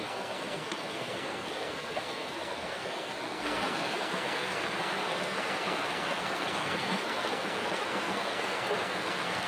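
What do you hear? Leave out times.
Shallow river rippling steadily over a bed of stones and pebbles.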